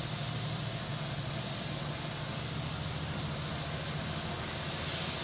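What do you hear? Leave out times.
Bus engine running steadily while driving, heard from inside the cab, with the hiss of tyres on a wet road.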